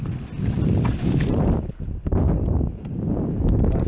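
Full-suspension Rockrider AM100S mountain bike rattling and knocking as it rolls over a rough dirt bank, with wind rumbling on the helmet-mounted microphone.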